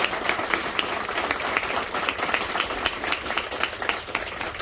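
A small group of people applauding, many hands clapping together and thinning slightly toward the end.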